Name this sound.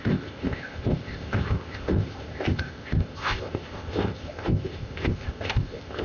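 hull slap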